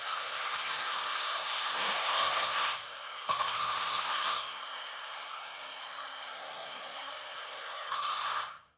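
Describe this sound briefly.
A power tool running with a harsh, hissing noise, broken by a few short stops.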